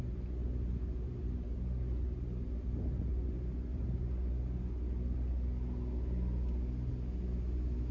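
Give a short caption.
Boat engine running steadily at slow cruising speed: an even, low drone with no change in pace, heard from on board.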